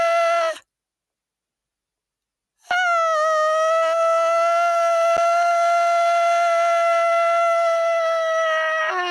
Speech > Solo speech
I made this sound when i remembered Deltarune tomorrow
I remembered Deltarune tomorrow can actually be said tomorrow (at the time of uploading), and I made this noise in response to brain